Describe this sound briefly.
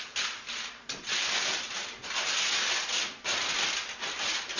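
Aluminium foil crinkling and crackling as a large sheet is lifted, folded over and pressed down by hand, a dense run of sharp crackles.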